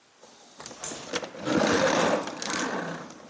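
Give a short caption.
Spring-loaded retractable compressed-air hose reel winding its hose back in, a fast mechanical rattle of the hose and drum.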